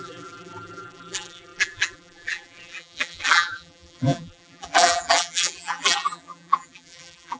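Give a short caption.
Metal clutch and engine parts of a Honda Supra X 125 clinking and knocking as they are handled and pulled off during an engine strip-down: a run of scattered clicks.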